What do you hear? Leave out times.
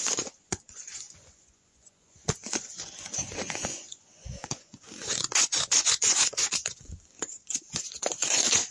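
Paper handled and cut with scissors.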